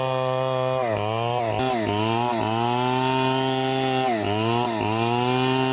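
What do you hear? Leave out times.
Powered saw machine cutting large timber into blocks.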